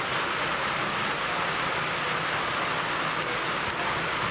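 Pouring rain falling steadily, an even hiss with no let-up.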